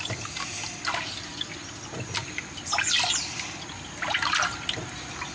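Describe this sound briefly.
Water splashing and dripping in an earthenware bowl as potatoes are washed by hand, in irregular splashes and drips over a steady low background hum.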